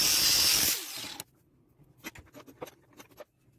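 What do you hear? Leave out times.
Angle grinder running with a high steady whine as its disc grinds the steel jaw of a rusty adjustable wrench held in a bench vise.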